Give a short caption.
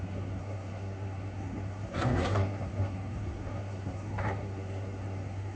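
Crawler excavator's diesel engine running steadily.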